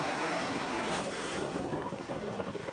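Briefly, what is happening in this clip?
Hong Kong double-deck tram running along the street, heard from on board.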